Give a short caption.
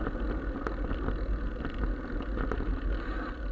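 Mountain bike rolling over a gravel track: steady tyre noise with wind buffeting the camera microphone, and scattered sharp clicks and knocks from the bike over bumps and stones.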